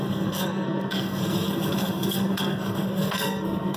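Metal spatula clicking and tapping against a steel flat-top griddle about six times, over a steady low hum and hiss from the griddle and kitchen.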